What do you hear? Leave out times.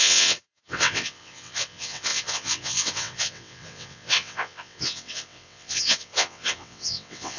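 Steel parts being handled and knocked together on a workbench, with a few short bursts of arc welding as the pieces are tack-welded. Irregular clicks and knocks.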